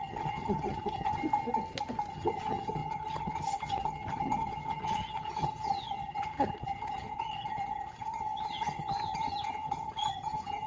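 A herd of goats on the move: animal bells clinking steadily, goats bleating now and then, and the clatter of many hooves on cobblestones.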